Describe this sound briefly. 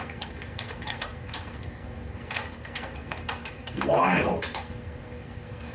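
Typing on a computer keyboard: scattered runs of short keystroke clicks as a word is entered into a web search.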